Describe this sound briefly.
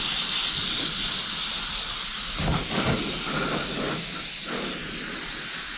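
Compressed-air spray gun hissing steadily as it sprays a coat of Cerakote.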